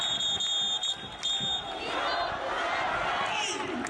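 A baseball crowd chanting a cheer together in the stands. A high, steady, whistle-like tone sounds twice in the first two seconds.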